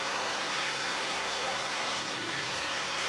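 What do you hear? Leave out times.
Drift cars, a Mazda MX-5 and a Nissan Silvia, revving hard in tandem, their engine notes repeatedly climbing and dropping as the throttle is worked, with tyre squeal.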